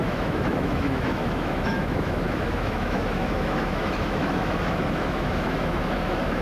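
ST44 (M62) diesel locomotive moving slowly past at close range. Its two-stroke V12 diesel engine runs steadily, with the running gear rolling on the rails.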